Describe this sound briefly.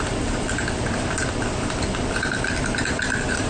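Small paintbrush stirring and tapping inside a small plastic cup as blue paint is mixed: a long run of faint, quick light clicks and scrapes.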